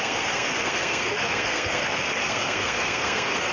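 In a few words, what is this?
rain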